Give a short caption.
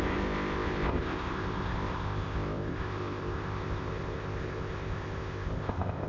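Steady low drone of a large ship's machinery running while the ship lies at anchor.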